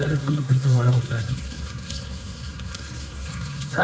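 Water running from a kitchen tap onto a papaya and splashing into the sink as hands rub the fruit clean, with a voice over roughly the first second.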